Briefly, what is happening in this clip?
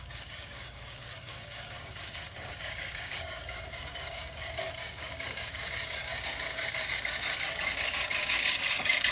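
Manual push reel mower cutting grass: the spinning reel blades make a continuous whirring rattle.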